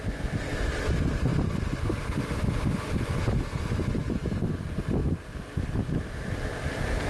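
Wind buffeting and handling noise on a handheld camera's microphone: a loud, uneven rumble full of crackles.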